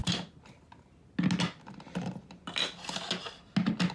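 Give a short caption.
Plastic K'NEX building blocks clicking and knocking together as round torso pieces are pressed onto a stack: a handful of short sharp clicks at irregular spacing.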